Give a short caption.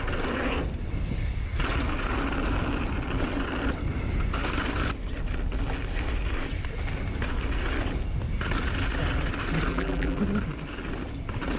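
Mountain bike descending a dirt trail: tyres rolling and rattling over the ground, with wind buffeting the GoPro's microphone as a steady rumble. The tyre noise breaks off briefly several times through the run.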